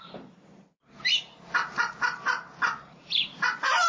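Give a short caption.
Chickens clucking in a quick series of short, sharp calls.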